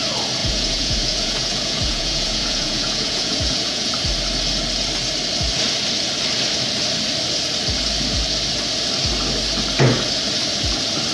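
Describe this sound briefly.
Water running steadily.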